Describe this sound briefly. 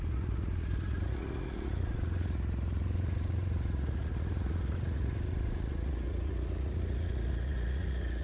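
BMW R1200GS Adventure's boxer-twin engine running.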